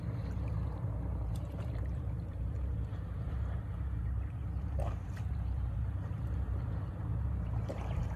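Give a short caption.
Low, steady rumble of a distant Japan Coast Guard patrol boat's engines as it runs past at speed.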